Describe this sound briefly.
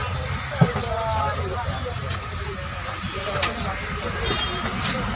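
Indistinct voices in the background over a low steady rumble, with a few sharp clicks and taps scattered through.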